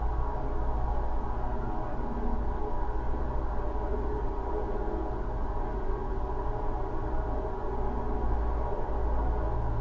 Geophone on snall bridge rails.
Utenos apskritis, Lietuva, 26 October 2020